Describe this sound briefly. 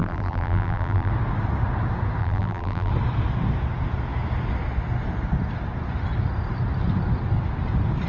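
Steady rumble of road traffic, with no single event standing out.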